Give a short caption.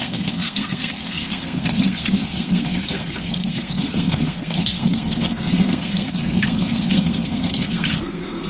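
Kitchen tap running into the sink in two long spells.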